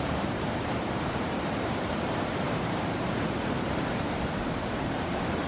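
Cross River waterfall rushing down rock ledges: a steady, even wash of falling water.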